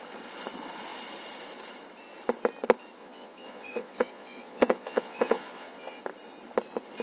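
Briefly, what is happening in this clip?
Wind rushing over the microphone of a camera on a flying paraglider, swelling and easing. Sharp clicks and knocks come through it throughout, with faint short high beeps now and then.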